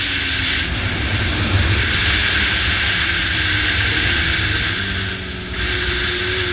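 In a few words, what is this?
motorcycle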